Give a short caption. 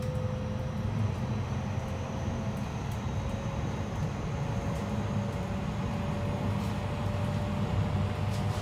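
Mitsubishi IGBT three-level VVVF inverter on a JR West 223 series 2000 electric train, heard inside the passenger car as the train accelerates away from a station.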